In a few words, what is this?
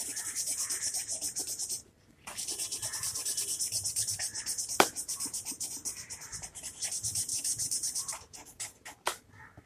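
marker pen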